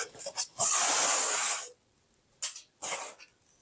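A person breathing out hard once, a hiss of about a second that fades away, followed by two brief faint sounds.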